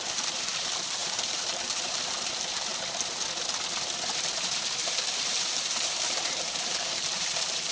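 Small spring-fed waterfall splashing steadily down a mossy rock face: an even, unbroken hiss of falling water.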